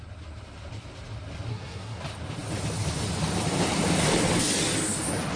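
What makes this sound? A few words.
train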